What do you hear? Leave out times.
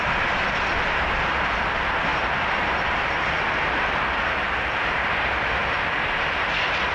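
Loaded freight train rolling away along the track, a steady noise of wheels on rail that fades slowly.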